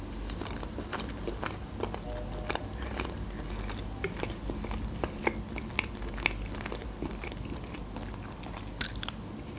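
Close-miked chewing of soft mashed potato: wet mouth sounds and many small smacks and clicks, scattered unevenly.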